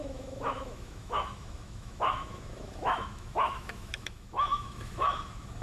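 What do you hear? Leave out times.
Bow drill at work: the wooden spindle rasps and squeaks as it turns in the fireboard's notch while the bow is sawn back and forth.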